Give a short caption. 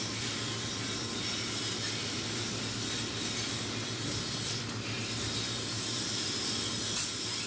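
Submerged arc welding equipment running: a steady low electrical hum with a rushing noise over it. Patches of high crackle and a few sharp clicks come and go through it.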